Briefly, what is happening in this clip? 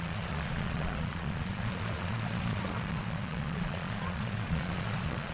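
Shoreline ambience: a steady wash of water with a low, steady hum beneath it.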